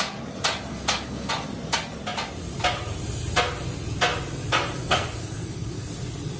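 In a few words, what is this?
knocking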